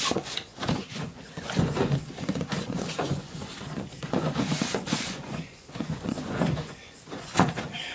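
Cardboard box being slid out of its tight printed cardboard sleeve: irregular scraping and rubbing of cardboard on cardboard, with short knocks and bumps as the box is handled.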